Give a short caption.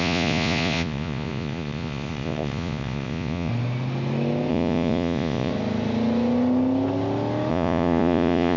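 XC Ford Falcon GS engine idling steadily, heard close to its tailpipes. After an abrupt cut, a car engine accelerates on the road, its pitch rising, dropping and rising again as it goes up through the gears.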